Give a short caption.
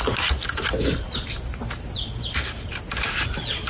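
Wooden rod worked up and down inside a .36 caliber flintlock rifle barrel, giving scattered scrapes and clicks as it tries to hook out a cleaning patch stuck in the bore. Small birds chirp with short falling calls.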